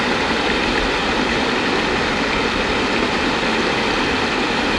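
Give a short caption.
Shallow creek water pouring over a flat rock ledge in a small white-water cascade, a steady rush and splash that holds even throughout.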